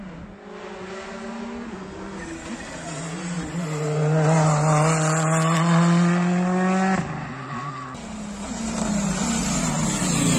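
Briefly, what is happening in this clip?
Rally car engines revving hard on a tarmac stage, across several passes with abrupt cuts between them. The pitch climbs steeply under acceleration, drops away on braking into corners and climbs again.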